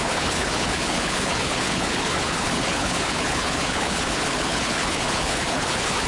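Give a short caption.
Mountain waterfall: a steady, unbroken rush of falling water, spread evenly from deep to high with no changes.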